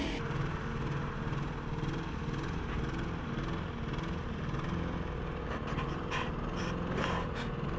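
A lawn mower's small engine running steadily, with a few light clicks near the end.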